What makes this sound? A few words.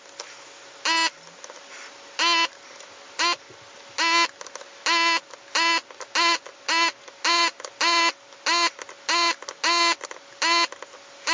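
desoldering gun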